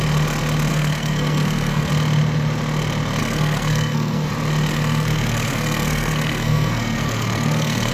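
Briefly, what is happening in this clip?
Boat engine running steadily while the boat is under way, an even low hum.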